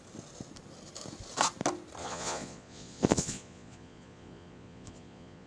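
Plastic blister packs on cardboard-carded Hot Wheels cars being handled, crinkling and clicking in a few short bursts; the loudest is a pair of sharp clicks about three seconds in.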